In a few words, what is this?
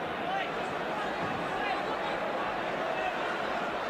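crowd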